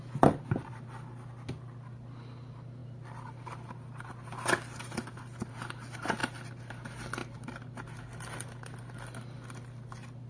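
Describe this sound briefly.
Unboxing handling noise: cardboard packaging and a plastic wrapper being rustled and crinkled.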